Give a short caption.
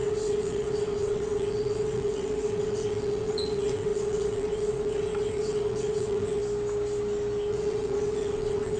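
Table saw running with a steady whine.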